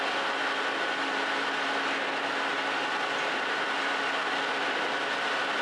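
Bakery machinery running steadily: an even rushing noise with a faint high whine and a low hum running through it.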